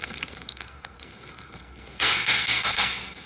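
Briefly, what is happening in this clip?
Shaving-foam slime with mixed-in coloured balls being squeezed, pressed and pulled by hand, giving irregular bursts of sticky clicking and squishing.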